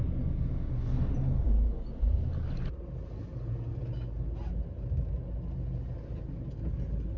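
Boat engine running steadily, a low rumble, with a few faint clicks over it.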